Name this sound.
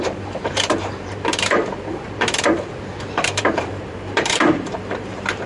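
ratchet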